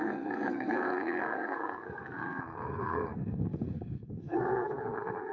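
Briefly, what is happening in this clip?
A couched female dromedary camel bellows over and over while a bull mounts her during mating.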